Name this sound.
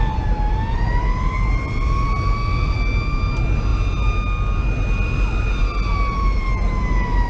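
fire truck siren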